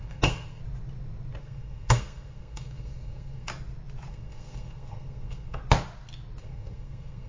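Plastic retaining clips of an ASUS Q503 laptop's bottom cover snapping loose as the cover is pried off by hand: four sharp snaps, the loudest about two and five and a half seconds in, with fainter clicks between.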